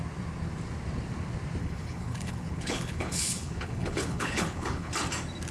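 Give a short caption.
Low, steady rumble of an approaching EMD E8A diesel passenger locomotive, powered by twin 567 V12 engines, with no horn sounding.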